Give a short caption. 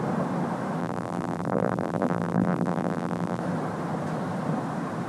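Distant aerial fireworks shells bursting.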